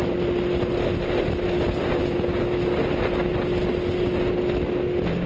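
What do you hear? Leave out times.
Motorcycle engine cruising at motorway speed, droning steadily under heavy wind rush on the microphone.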